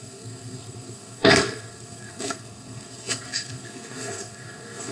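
Kitchen items being handled: one sharp knock about a second in, then a few lighter clicks and taps.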